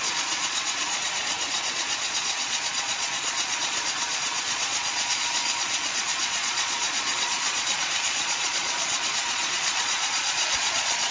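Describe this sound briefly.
Homemade band sawmill's blade cutting lengthwise through a very old coconut log: a steady, high-pitched sawing hiss.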